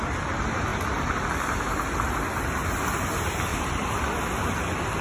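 Steady outdoor noise of the swollen, fast-running Sochi River after heavy rain, mixed with road traffic, with a strong low rumble underneath.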